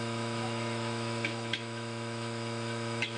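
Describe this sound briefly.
Portable bucket milking machine's vacuum pump running with a steady hum while the teat cups are put on a cow.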